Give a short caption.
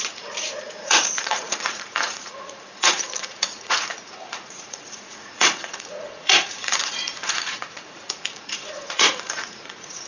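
Lump charcoal being chopped into small pieces on a wooden stump.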